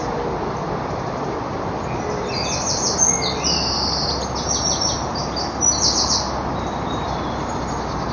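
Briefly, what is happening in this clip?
Outdoor ambience of small birds chirping over a steady background hum of road traffic.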